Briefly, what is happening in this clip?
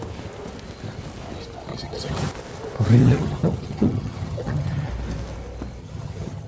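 Footsteps and scattered small knocks and rustles of people moving slowly through a narrow stone passage.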